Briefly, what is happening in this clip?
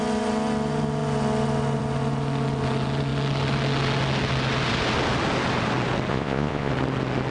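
DJI Phantom 2 quadcopter's propellers whirring steadily, with wind on the microphone.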